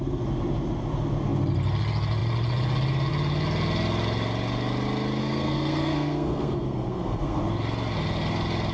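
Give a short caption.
Exhaust of a 1995 Ford F150's 302 V8, fitted with a remote exhaust cutout.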